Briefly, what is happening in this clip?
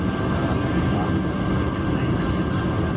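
Steady engine and airflow noise inside the cabin of a Boeing 747-400 in flight.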